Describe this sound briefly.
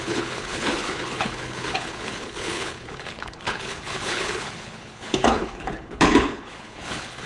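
Clear plastic packaging bags crinkling and rustling as they are pulled off a stainless steel cooker pot.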